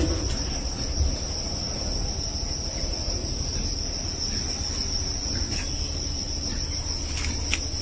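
Insects (crickets or cicadas) droning steadily with a continuous high-pitched buzz, over a low steady rumble.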